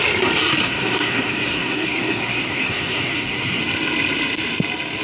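Aluminium lid set down on an iron karahi with a light knock about half a second in. Then the steady hiss of a wood fire burning in a clay stove under the covered, simmering curry, with two sharp pops near the end.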